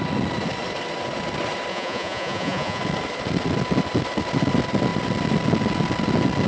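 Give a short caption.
Black Hawk helicopter in flight, heard from the open cabin door: steady rotor and engine noise with rushing air and a constant high whine.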